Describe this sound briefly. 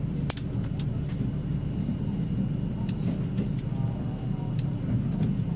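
Running noise of a KiHa 85 series diesel express heard from inside the cabin: a steady low rumble of the engines and wheels on the rails, with a few sharp clicks.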